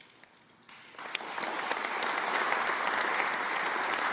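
Audience applauding: the clapping starts about a second in and quickly builds to a steady, loud round of applause.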